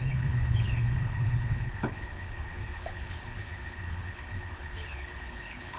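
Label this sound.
vehicle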